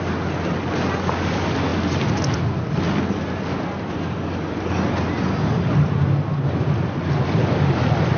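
A steady low engine rumble that gets a little louder in the second half, under a noisy haze of wind on the microphone.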